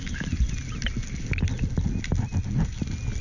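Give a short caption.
Underwater camera audio: a continuous muffled rumble of water moving past the camera housing, with scattered clicks and knocks throughout.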